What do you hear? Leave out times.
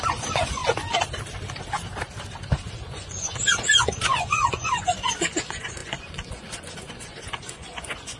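Newborn puppies nursing from their mother: a continuous patter of small wet sucking and smacking clicks.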